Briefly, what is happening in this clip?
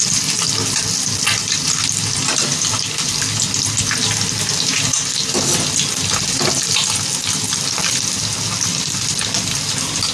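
Batter-coated boiled eggs frying in hot oil in a nonstick wok: steady sizzling and crackling, with a slotted spatula stirring and turning them.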